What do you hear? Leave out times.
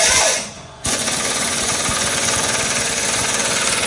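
Pneumatic impact wrench on an air hose.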